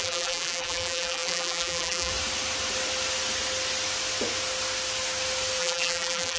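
Electric disinfectant fogger running steadily: a motor whine under a strong airy hiss as it blows out the spray mist. The sound cuts off suddenly near the end.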